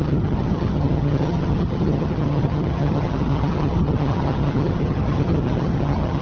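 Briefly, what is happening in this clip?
Wind buffeting the microphone of a camera on a moving vehicle: a loud, steady low rumble, with the vehicle's road noise beneath it.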